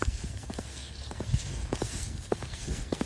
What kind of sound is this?
Sound effects > Human sounds and actions
Date and Time: 29th april, 2025 at 7:45 pm Venue: Moreira do Lima, Ponte do Lima Sound type: Sound signal – not characteristic of the venue but stood out from the rest Type of microphone used: Iphone 14 omnidirectional internal microphone (Dicafone was the application used) Distance from sound sources: I recorded with my phone in my hands while walking, so 1 meter approximately